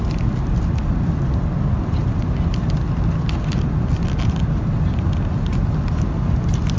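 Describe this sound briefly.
Steady low cabin noise of a Boeing 747-400 in flight, with scattered crinkles and clicks of plastic food wrappers being handled.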